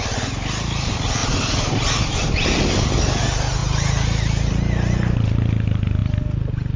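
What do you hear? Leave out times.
Electric radio-controlled car driving on asphalt.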